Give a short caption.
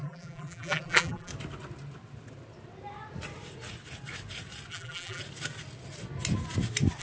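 A brush scrubbing a petrol-wet motorcycle carburetor over a steel bowl: scratchy brushing, with irregular clicks and knocks of the metal body against the bowl and the brush handle.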